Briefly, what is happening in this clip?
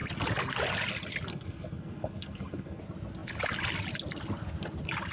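Water lapping and splashing against a small fishing boat's hull, with scattered knocks and two brief louder splashes.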